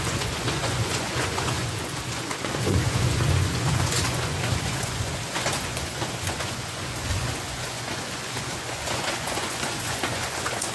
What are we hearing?
Thunderstorm with Heavy Rain
A raw recording of thunderstorm that my father recorded, Istanbul, Turkey.
Heavy thunderstorm interrupting sleep at 3 am (but it didn't wake me up)
thunderstorm, shower, atmosphere, thunder-storm, weather, ambient, ambience, rain, drip, raining, nature, ambiance, rolling-thunder, storm, rumble, field-recording, lightning, water, thunder